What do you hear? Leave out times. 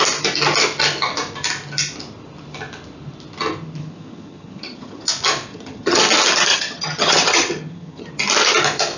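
Crinkling plastic packaging.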